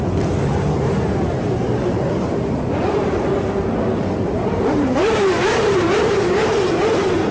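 Motorcycle engines running and revving as a pack of motorcycles rides past, with an engine note rising and falling repeatedly from about four and a half seconds in.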